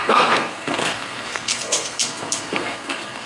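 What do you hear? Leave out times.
A dog barking.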